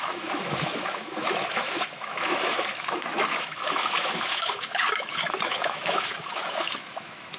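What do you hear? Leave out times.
Bare feet wading and splashing through a shallow stream, irregular splashes over the steady trickle of water running between rocks.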